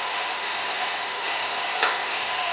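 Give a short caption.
Cordless drill running steadily with a high whine as it drills out a blind rivet holding a wingtip strobe light.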